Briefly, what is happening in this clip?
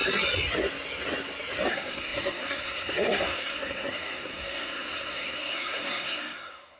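Hamilton Beach electric hand mixer running on high, its beaters whipping cream cheese and salsa in a bowl.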